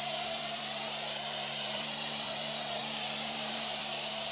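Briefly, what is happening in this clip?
High-pressure wand of a self-service car wash spraying pre-wash soapy foam onto a car.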